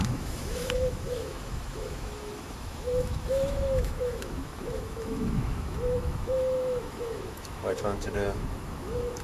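A pigeon cooing in repeated phrases of soft, low notes, each phrase with one longer drawn-out note, over a low background rumble.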